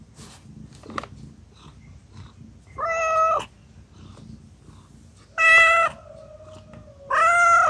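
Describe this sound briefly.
Calico mother cat in labor meowing repeatedly.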